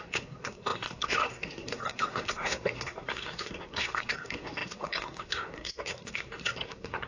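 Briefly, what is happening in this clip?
A person chewing and biting mouthfuls of spicy braised fish close to a clip-on microphone, with a steady stream of irregular sharp mouth clicks and smacks.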